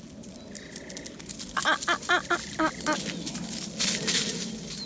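A quick run of six short pitched vocal calls about one and a half seconds in, over a faint outdoor background with a few faint bird chirps.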